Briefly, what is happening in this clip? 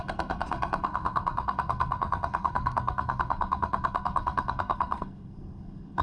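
Philips GTP 1720 car speaker driven directly by a remote control's circuit board, giving a rapid, even pulsing buzz while a button is held: the remote's coded signal made audible.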